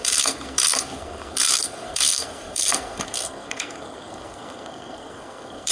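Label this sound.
ratchet wrench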